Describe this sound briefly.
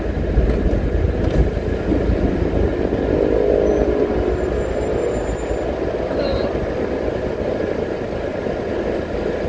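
Car engine and road noise heard from inside the cabin as the car slows to a stop.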